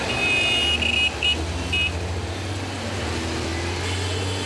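Street traffic: vehicle engines running with a steady low drone, and a few short high-pitched tones in the first two seconds.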